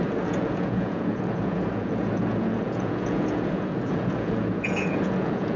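Steady engine and road noise heard from inside a moving car, with a short, sharp sound about five seconds in.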